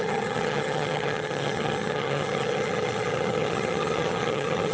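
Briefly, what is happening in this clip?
John Deere 4320 farm tractor's turbocharged six-cylinder diesel running hard under load as it drags a tractor-pull sled.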